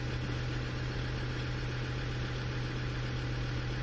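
Land Rover Discovery 2 Td5 five-cylinder turbodiesel idling steadily just after a cold start, heard from inside the cabin.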